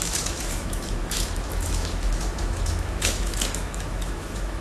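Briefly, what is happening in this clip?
Crinkling and rustling of a chocolate bar's paper wrapper being opened by hand: a dense run of crackles.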